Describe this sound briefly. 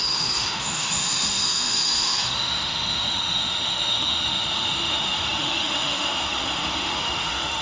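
Class 350 Desiro electric multiple unit running into the platform, with high-pitched squealing from its wheels and brakes as it slows for the stop.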